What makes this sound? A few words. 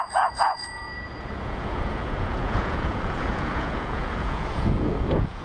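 bicycle bell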